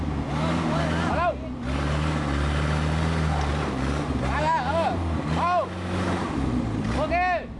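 Suzuki 4x4's engine running at low revs with small changes in pitch as the truck crawls slowly down a deep dirt rut.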